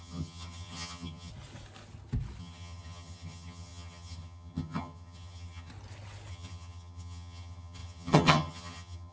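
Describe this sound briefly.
Wet cloth wiping and scrubbing a stainless steel sink basin, with a few soft knocks against the metal.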